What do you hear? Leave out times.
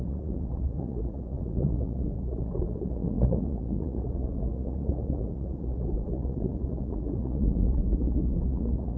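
Low, muffled underwater rumble.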